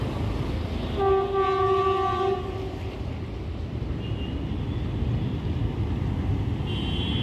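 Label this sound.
train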